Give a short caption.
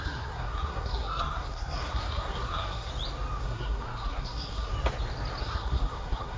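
Outdoor park ambience: small birds chirping in short, repeated calls over a steady low rumble.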